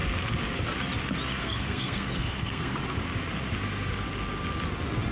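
Steady sizzling hiss of plastic airsoft BBs melting against a red-hot metal ball. Faint bird chirps come in midway, and there is a sharp click near the end.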